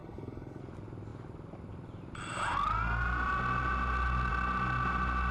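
An engine runs with a low, pulsing rumble. About two seconds in, a steady high whine joins it and the sound becomes much louder.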